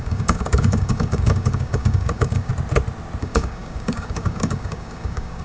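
Computer keyboard being typed on: quick, irregular key clicks, a few louder keystrokes standing out, over a low rumble.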